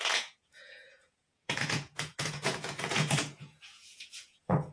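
A deck of playing cards being shuffled by hand: a quick snap of cards at the start, a dense rapid clatter of cards for about two seconds in the middle, and another short snap near the end.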